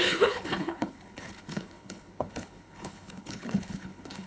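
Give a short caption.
Scissors cutting into a taped cardboard shipping box.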